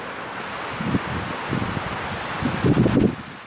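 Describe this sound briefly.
Wind blowing over the microphone.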